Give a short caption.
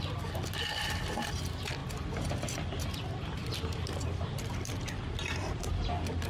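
Metal spatula and slotted turner clinking now and then against a pan while bundles of yellow noodles are turned and lifted in boiling water, over a steady low hum.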